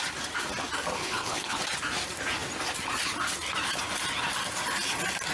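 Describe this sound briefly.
African wild dogs feeding on an impala carcass: faint, irregular snapping and tearing sounds.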